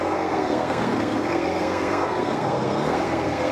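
Suzuki DR-Z400's single-cylinder four-stroke engine running under load while riding, its pitch dipping and climbing again several times as the throttle is rolled off and back on.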